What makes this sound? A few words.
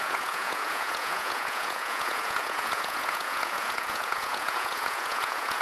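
audience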